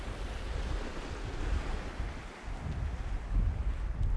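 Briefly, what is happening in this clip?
Small sea waves breaking and washing up a sand-and-shingle shore, with wind buffeting the microphone.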